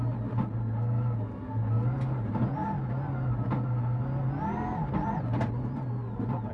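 Mitsubishi Lancer Evo rally car's turbocharged four-cylinder engine heard from inside the cabin, pulling hard with the engine note dropping and climbing through gear changes and throttle lifts. A few sharp clicks.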